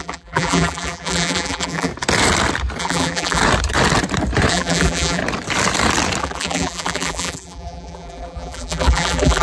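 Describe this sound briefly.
Clear plastic sheeting crinkling and rustling as it is handled, pulled and cut with a small blade. The sound is irregular and crackly, with two brief lulls.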